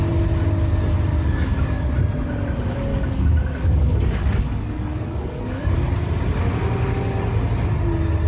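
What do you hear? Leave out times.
Scania K280UB6 bus heard from inside the cabin while under way: its 9.3-litre five-cylinder Scania DC9 diesel and ZF Ecomat six-speed automatic gearbox give a steady low rumble with whining tones that drift in pitch.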